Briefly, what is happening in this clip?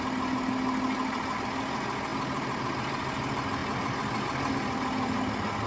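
Heavy diesel machinery engine running steadily during a crane lift.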